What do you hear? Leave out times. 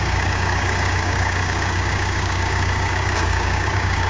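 Kioti RX7320 tractor's four-cylinder diesel engine running steadily.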